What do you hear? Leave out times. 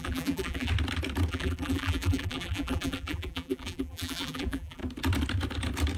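Fast typing on a computer keyboard: a dense run of keystroke clicks with a dull thud under each, starting a moment in.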